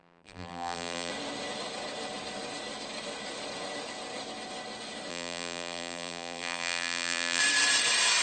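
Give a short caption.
Band saw running and cutting through a metal tube.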